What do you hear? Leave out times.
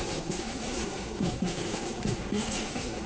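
Marker pen writing on a whiteboard: faint strokes and small ticks as letters are written.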